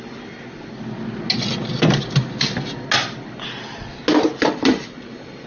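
Plastic food-storage boxes of frozen meat and fish knocking and clattering as they are handled, set down and stacked: a run of sharp knocks, one cluster in the middle and another near the end.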